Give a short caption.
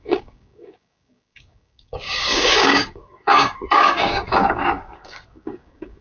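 Crunching and chewing of crispy scrambled egg in a person's mouth, picked up by a lapel mic.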